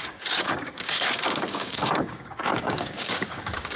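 Footsteps on loose granite rock, the stones shifting and knocking together under each step in an irregular series.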